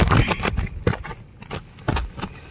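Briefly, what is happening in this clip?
Two freshly landed tilapia flapping on grass and dry earth.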